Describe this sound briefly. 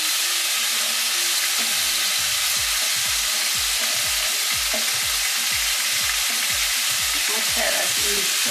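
Carrot and sweet-pepper strips sizzling steadily in a frying pan of hot vinegar.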